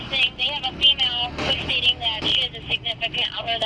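A dispatcher's voice over a police radio, relaying a request about a woman whose partner was in the crash, with the narrow, thin sound of a radio speaker.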